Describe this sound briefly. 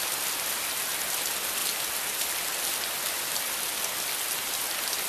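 A steady, even hiss like falling rain, unchanging throughout, with nothing else standing out.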